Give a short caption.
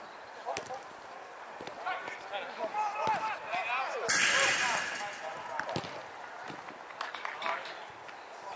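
Small-sided football on an artificial pitch: players shouting to each other across the pitch, with sharp knocks of the ball being kicked.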